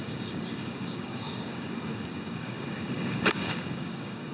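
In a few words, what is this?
golf shot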